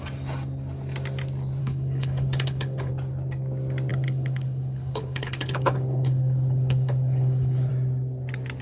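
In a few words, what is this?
ratchet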